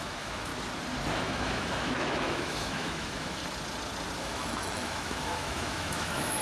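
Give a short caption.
Street traffic noise: a steady rumble of road vehicles.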